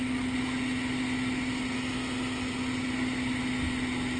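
Light propeller airplane's piston engine running steadily in flight, heard from inside the cabin as an even drone with one held low tone.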